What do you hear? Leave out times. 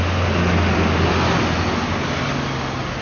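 Road traffic with heavy diesel vehicles (buses and trucks) and motorcycles.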